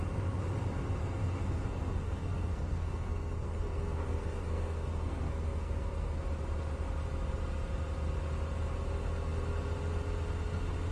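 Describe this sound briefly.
Yamaha YZF-R6S sport bike's inline-four engine running at a steady cruise under way uphill, with heavy wind rumble on the microphone.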